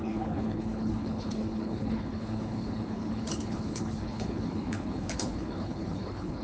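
An Amazon parrot eating dried fruit: a few short, sharp clicks of its beak crunching the food, most of them bunched together between about three and five seconds in, over a steady low hum.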